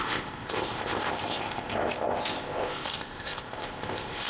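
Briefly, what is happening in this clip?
A sheet of printer paper rustling and scraping against a wooden floor as it is folded and creased by hand, in short irregular strokes.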